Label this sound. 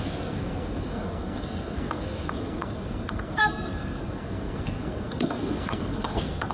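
table tennis ball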